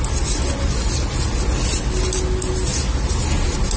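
Two knitting needles working thick fringed yarn by hand: faint, irregular clicks and scrapes of the needles, with the yarn rubbing through the fingers.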